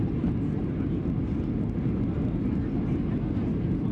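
Steady low rumble of a Boeing 737's jet engines and rushing airflow, heard inside the passenger cabin during the landing approach.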